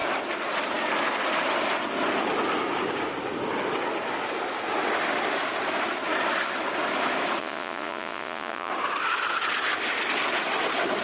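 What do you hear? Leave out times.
Formation of F-5E Tiger II fighter jets flying past, their twin turbojet engines making a loud jet roar.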